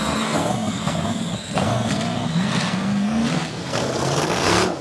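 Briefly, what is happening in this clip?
Rock bouncer race buggy engine revving hard up and down over and over as the buggy climbs a steep rocky hill.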